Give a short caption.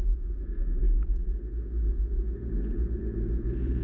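Four-wheel-drive vehicle driving on soft beach sand: the engine runs continuously over a deep, steady rumble, its note rising and falling several times as the revs change.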